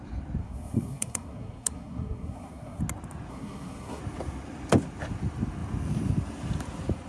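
Ford Crown Victoria Police Interceptor's 4.6-litre V8 idling steadily, with footsteps on the asphalt beside it. A few light clicks, then a sharp click about four and a half seconds in as the driver's door is unlatched and opened.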